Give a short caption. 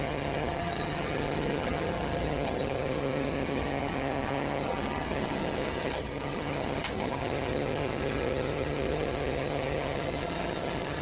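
Porsche 944 race car's four-cylinder engine heard from inside the cabin at racing speed, its pitch climbing under acceleration and falling back at each gear change, several times over.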